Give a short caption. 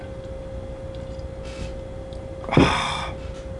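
A steady high-pitched hum runs throughout.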